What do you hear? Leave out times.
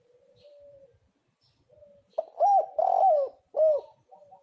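Spotted dove cooing: soft low coos.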